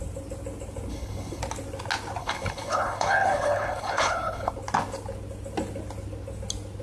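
Light clicks and taps of a plastic packaging tray and stationery being handled. The sharpest click comes about four seconds in, as a spiral notepad is pressed into its slot in the tray. A faint rooster crow sounds in the background for about a second, starting about three seconds in.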